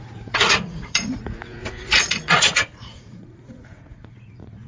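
Steel cattle alleyway and chute clanking and rattling several times as a bull pushes along it, a sharp clang a little under a second in and a run of clanks around two to three seconds in, with cattle mooing low.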